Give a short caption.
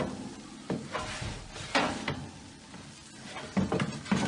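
Oven door opening and a metal baking tray being pulled out of a gas cooker's oven and handled, with a string of sharp metallic clatters and scrapes.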